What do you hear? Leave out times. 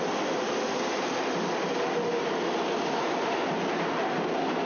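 New York City subway train running on the Lexington Avenue Line, its wheels clattering over the rail joints.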